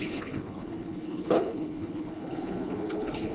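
Silicone spatula stirring milk in a kadai, with light scraping and clicks against the pan and one sharp knock a little under one and a half seconds in, over a steady low hum.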